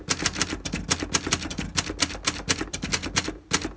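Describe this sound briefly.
Hermes 2000 manual portable typewriter being typed on: quick runs of key strikes with short pauses between words.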